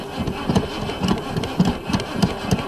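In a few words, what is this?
car engine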